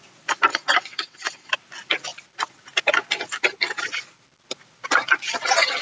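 A sheet of printer paper crackling and rustling as it is handled, folded and creased into a paper airplane: irregular sharp crackles, turning into a denser rustle near the end.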